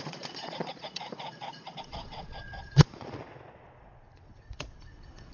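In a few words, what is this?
shotgun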